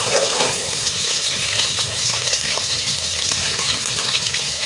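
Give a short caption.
Onions frying in oil in a metal pot: a steady sizzle, with a metal spoon stirring and clinking against the pot.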